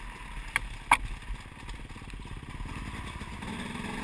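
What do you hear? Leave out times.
Dirt bike riding a rough woodland trail, heard from a helmet camera: a steady rushing noise of engine and wind, broken by several sharp knocks.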